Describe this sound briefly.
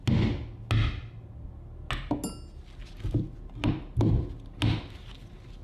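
Metal knocks and clanks from the antique Metabo hand-cranked grinder being handled.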